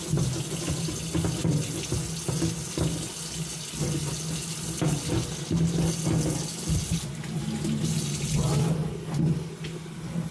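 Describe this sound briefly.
Kitchen faucet running water onto a metal baking sheet in a stainless steel sink while the sheet is scrubbed with a sponge and moved about, with repeated short knocks and clanks of the pan against the sink.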